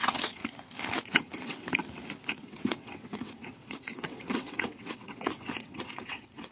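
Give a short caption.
Close-miked crunching and chewing of BHC Bburinkle fried chicken, breast meat dipped in sauce, the crispy seasoned coating crackling between the teeth.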